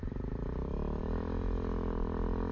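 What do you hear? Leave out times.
Single-cylinder four-stroke trail motorcycle engine running under load through soft sand, its pitch rising and falling with the throttle.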